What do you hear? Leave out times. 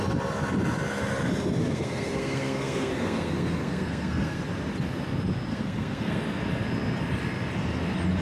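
Road cars and a pickup driving past close by, with tyre and engine noise, over the rumble and irregular wheel clacks of a freight train's covered hopper cars rolling away over the rails.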